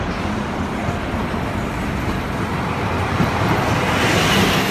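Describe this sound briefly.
Street traffic.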